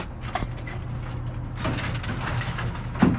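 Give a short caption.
Scrap being unloaded by hand from a pickup truck's bed and tossed down, landing in about six sharp impacts with smaller knocks between, over a steady low hum.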